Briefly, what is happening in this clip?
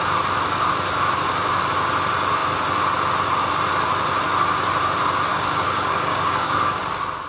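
Workshop vacuum running with its hose held at a Bridgeport milling machine's end mill, drawing in cast iron chips as the cutter machines a cast iron block.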